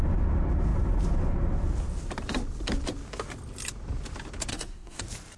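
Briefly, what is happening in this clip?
Car driving on the highway, heard from inside the cabin: a steady low rumble of engine and road noise.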